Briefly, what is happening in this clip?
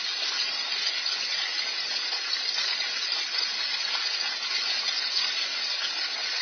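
Water steadily splashing into a small backyard garden pond from its outlet or fountain, picked up by a security camera's microphone.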